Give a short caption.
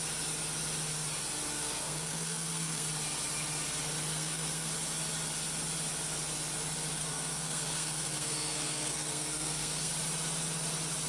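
Wood-Mizer LT15 Wide band sawmill running as its head feeds the blade through a small olive log.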